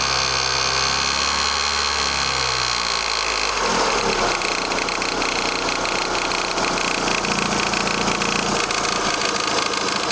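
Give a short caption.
Vauxhall Astra mk4 1.6 16v Ecotec engine idling with a rapid tapping through it, plus a vibration heard at the belt-driven pulleys.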